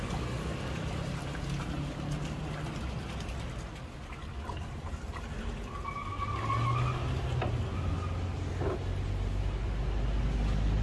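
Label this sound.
traffic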